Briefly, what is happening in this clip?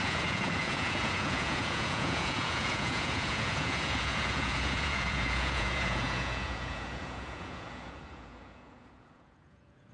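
Argo Dwipangga express passenger train, hauled by a diesel locomotive, approaching and passing at speed.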